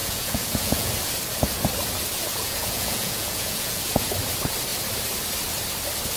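A steady hiss with a few scattered faint knocks and clicks as a gloved hand handles a spinning fishing rod and reel, the clearest knocks about one and a half to two seconds in and again about four seconds in.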